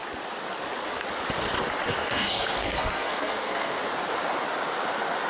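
Shallow stream running over stones, with splashing in the water that grows louder from about one and a half seconds in and peaks in a stronger splash about two and a half seconds in.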